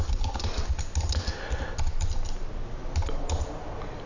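Typing on a computer keyboard: an irregular run of key clicks with short pauses between bursts.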